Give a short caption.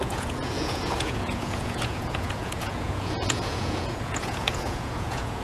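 Scattered light metallic clicks and rattles of a chainsaw chain and bar being handled by hand, over a faint steady background hum.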